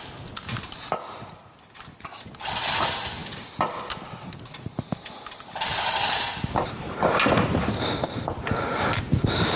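Hand work on a vintage metal planer's drive-shaft bearing from beneath: scattered small metal clinks and taps, with two short bursts of rustling, about two and a half and five and a half seconds in.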